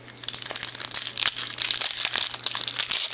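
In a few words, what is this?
plastic wrapper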